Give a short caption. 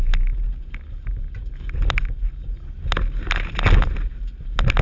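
Inside the cab of a 1989 VW T3 Syncro van driving slowly over a rough offroad track: a low engine and drivetrain rumble, with clattering knocks and rattles from the body and suspension as the van jolts over bumps.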